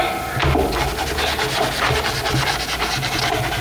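A hand rubbing and smoothing glued paper down onto a collage board, with soft, irregular brushing strokes of palm on paper and a sharper rub about half a second in.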